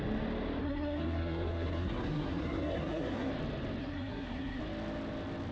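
Motorboat engine running under way, its pitch rising and falling as the revs change, over a rush of wind and water.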